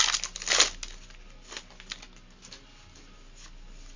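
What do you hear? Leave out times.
A 2023 Topps Heritage baseball card pack being torn open by hand.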